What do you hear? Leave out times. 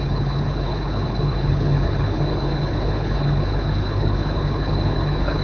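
Induction cooker running under a pan of tom yum broth: a steady hum and rumble with a thin, steady high-pitched whine.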